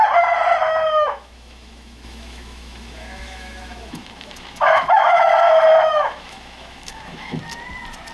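Rooster crowing twice, each crow about a second and a half long and falling in pitch at the end, about five seconds apart. A fainter crow comes in between.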